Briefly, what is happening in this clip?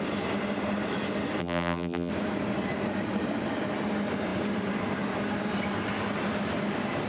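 Double-stack intermodal well cars rolling past at speed: a loud, steady rumble of steel wheels on rail with a constant drone.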